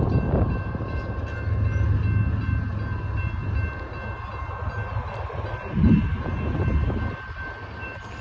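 Railroad crossing warning bell ringing steadily while the gate arms lift after the train has passed, over a low rumble. There is a brief low thump about five and a half seconds in.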